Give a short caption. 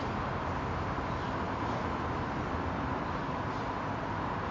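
Steady background noise with a low hum running under it, and a few faint, short high-pitched chirps spread through it.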